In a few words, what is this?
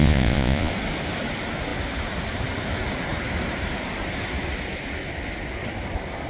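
ocean waves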